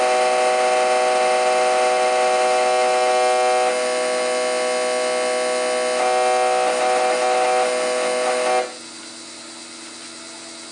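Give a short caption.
RC1200 low-impedance fuel injectors on a flow test bench, buzzing steadily as they fire at a fast even rate on 2 ms pulses through a resistor box.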